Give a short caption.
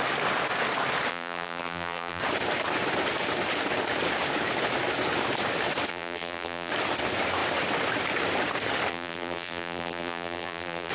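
Steady rain falling on wet paving stones and fallen leaves: an even hiss with many separate drops striking close by.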